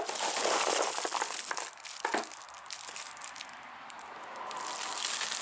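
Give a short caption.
Hand stirring and scooping wrapped candies in a cardboard box: continuous crinkling and rustling of foil and cellophane wrappers as the sweets slide and drop, with a few short lulls.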